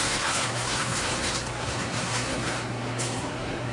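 Soft rustling and handling noises as a strip of bacon is pulled from its paper wrapping, thinning out after about a second and a half, over a steady low hum.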